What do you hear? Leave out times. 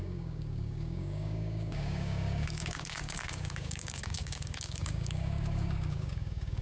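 Car engine running with a low rumble, rising and falling in pitch a few times as the car creeps forward. Its tyre rolls over and crushes a row of snacks in turn (a Nutella & Go cup, chocolate wafer biscuits, wrapped lollipops), giving several sudden crackling crunches with scraping on the asphalt.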